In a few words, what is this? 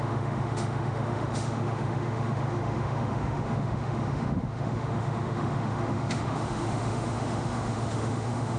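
truck engine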